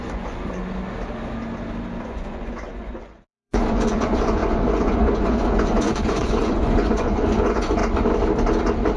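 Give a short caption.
A vehicle driving, with engine and road noise and frequent knocks, heard from inside its load area.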